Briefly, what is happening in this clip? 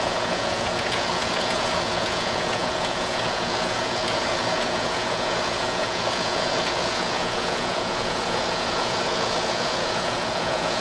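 Steady, unchanging hum of a running HVAC compressor unit, a constant machine drone with an even hiss over it.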